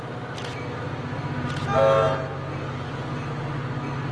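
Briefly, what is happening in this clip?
NJ Transit GP40PH-2B diesel locomotive's air horn sounding repeated long and short blasts as the train approaches, over the low hum of its engine.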